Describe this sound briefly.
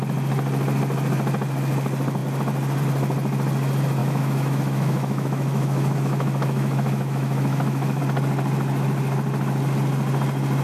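Robinson R44 helicopter heard from inside the cabin during its descent to land: a loud, steady drone of the piston engine and rotors with a strong low hum that holds constant throughout.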